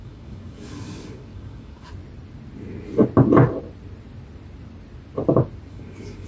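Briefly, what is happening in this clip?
Small knocks of objects being handled and set down on a hard surface.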